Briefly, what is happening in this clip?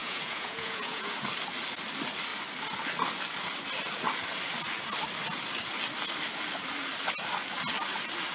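Garden hose spray hissing steadily, with a constant crackle of water spattering as a dog bites into the jet.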